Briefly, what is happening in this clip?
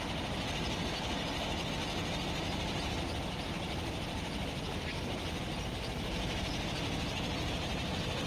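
JCB backhoe loader's diesel engine running steadily as its rear bucket digs into sand, with a constant mechanical hum.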